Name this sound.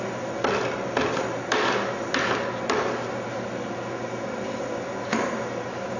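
drill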